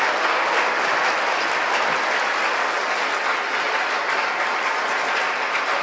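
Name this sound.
applause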